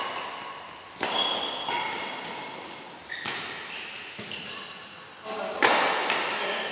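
Badminton rackets striking a shuttlecock in a doubles rally: sharp hits every second or so, each echoing in the large hall, the loudest about five and a half seconds in.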